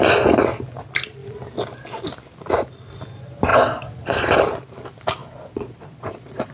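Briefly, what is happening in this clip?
A person eating rice and curry with their hand: close, wet chewing and smacking in irregular bursts, with sharp clicks and crunches between them.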